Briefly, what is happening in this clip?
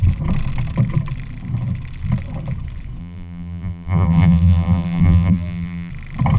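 Evinrude 50 hp E-TEC two-stroke outboard motor running at low speed as the boat is manoeuvred slowly onto its trailer.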